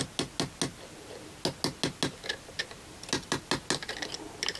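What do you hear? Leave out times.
Small brass hammer tapping on a flat screwdriver held against a differential bearing shim, driving the shim down into an Austin A40 Farina differential housing.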